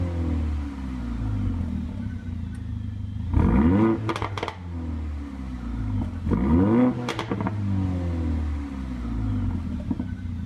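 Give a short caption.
2014 Mercedes-Benz CLA 45 AMG's turbocharged 2.0-litre four-cylinder engine, heard at the exhaust tips, free-revved at a standstill.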